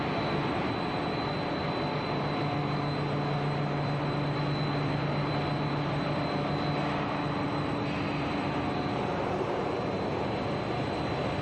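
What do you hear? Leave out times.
Machinery of a core-filled pillow snack production line running: a loud, steady mechanical drone with a high steady whine and lower hums that come and go.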